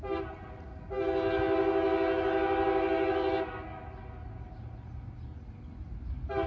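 Horn of an approaching CSX freight locomotive sounding a chord of steady tones for the grade crossings: a short blast, then a long blast of about two and a half seconds, then another blast beginning near the end. The locomotive's diesel rumble runs low underneath.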